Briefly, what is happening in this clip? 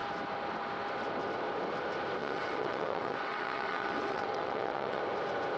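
Sur-Ron X electric dirt bike riding at a steady speed: a steady, multi-toned electric motor whine over wind and tyre noise.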